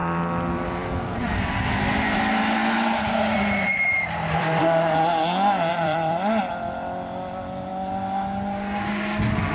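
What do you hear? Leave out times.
Rally car engines revving hard at full throttle as several cars race past in turn. The pitch climbs through each gear and drops back at every shift.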